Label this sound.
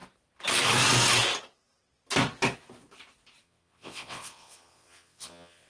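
power tool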